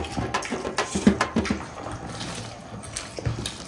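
Wet chewing and lip-smacking of people eating grilled chicken and mandi rice with their hands. There is a quick run of sharp smacks through the first two seconds, then it gets quieter.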